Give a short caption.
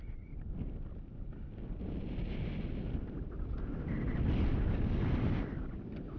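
Airflow buffeting the microphone of a pole-mounted camera during a tandem paraglider flight.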